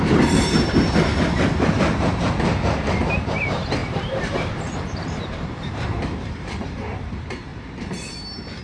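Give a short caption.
A train running on rails as it passes.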